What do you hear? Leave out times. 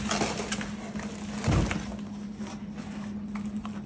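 A cardboard bed-frame box and the parts packed inside it being handled: scattered knocks and rustling.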